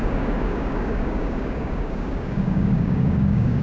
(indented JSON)
{
  "title": "Dinant, Belgium - Charlemagne bridge",
  "date": "2017-09-29 10:35:00",
  "description": "Sound of people driving above, from the inside of the bridge. Its the tallest bridge of Belgium.",
  "latitude": "50.24",
  "longitude": "4.92",
  "altitude": "113",
  "timezone": "Europe/Brussels"
}